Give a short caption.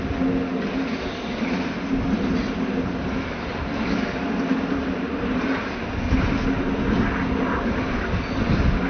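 Train at a station, a steady low mechanical hum with faint clicks throughout.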